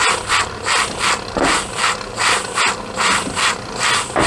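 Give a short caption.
Model steam beam engine with a brass boiler running.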